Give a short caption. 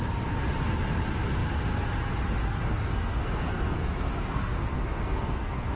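High-power electric motorcycle at highway speed: wind rushing over the microphone and tyre roar.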